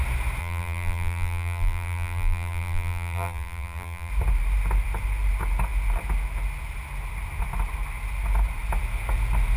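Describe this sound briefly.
Muffled rumble of a vehicle driving, heard from a camera mounted on it, with steady wind noise.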